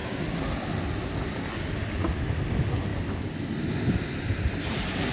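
Wind buffeting the microphone over surf washing on the beach, a steady low rumble with a few faint clicks.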